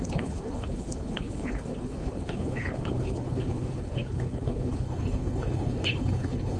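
A tabby cat licking a person's hair, its rough tongue rasping through the strands in irregular short strokes, with wet lapping mixed in.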